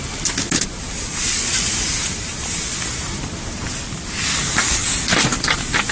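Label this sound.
plastic bag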